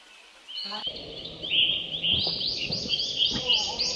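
Forest ambience of high-pitched wildlife calls. A steady high drone fills the first second, then a run of repeated chirps comes at about three a second, with a few faint knocks.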